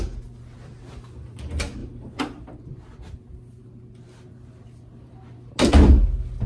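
Interior doors being handled in a small room. There is a sharp knock at the start, two lighter knocks about two seconds in, and the loudest knock about six seconds in. A steady low hum runs underneath.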